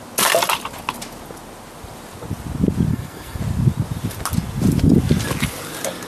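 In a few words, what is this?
air rifle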